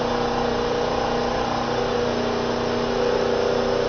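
Small lab synchronous generator and its coupled drive machine running at about 1800 rpm with no load: a steady whir and hum made of a few level tones, shifting slightly partway through.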